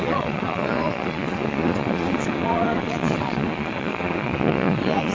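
Rolls-Royce Trent 700 jet engines of a taxiing Airbus A330-343 heard from afar as a steady rushing noise, with faint voices around the middle.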